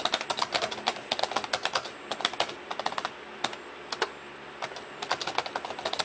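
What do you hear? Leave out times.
Typing on a computer keyboard.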